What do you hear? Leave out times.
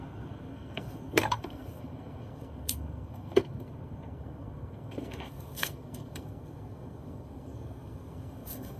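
Scattered sharp clicks and knocks of hand tools and metal parts against a vintage Century fan's motor housing as it is worked apart, a few at a time, over a steady low background hum.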